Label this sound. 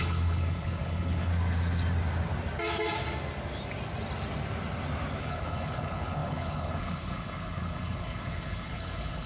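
vehicle horn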